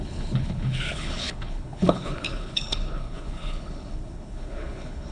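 Light metal clinks and one sharper knock about one and a half seconds in, from engine mounting plates and bolts being handled against the engine and frame.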